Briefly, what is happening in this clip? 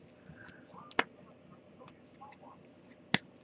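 A white paper mail envelope handled while being worked open: several sharp, short paper clicks and crackles, spread out, with faint rustling between them.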